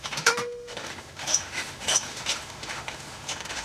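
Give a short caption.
Indistinct talk among baseball players, broken by scattered short clicks and knocks.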